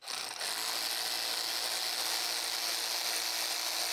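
Cordless drill-driver spinning out a small Torx screw from the convertible top's header trim. It starts about a quarter second in, picks up to full speed within half a second, runs at a steady speed with a constant whine and stops near the end.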